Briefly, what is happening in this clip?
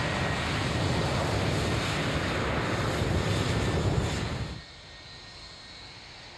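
Jet airliner engines at takeoff power, in three edited shots. First an Airbus A321's steady, loud jet noise with a deep rumble on its takeoff roll.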